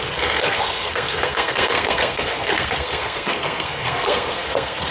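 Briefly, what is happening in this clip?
Irregular clicks and short scrapes of a rubber-bladed squeegee and wooden screen frame being handled as red ink is pulled across the silk-screen mesh to print onto a foam food container.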